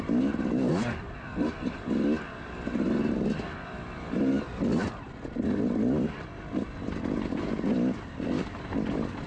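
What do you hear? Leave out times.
Yamaha YZ250 single-cylinder two-stroke dirt bike engine being ridden hard, revving up and chopping off the throttle over and over as the pitch rises and falls.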